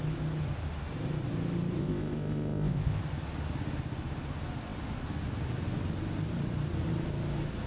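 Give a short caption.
Steady urban road traffic: a continuous rumble of passing vehicles that swells and eases. It is broken a few times by short high-pitched tones.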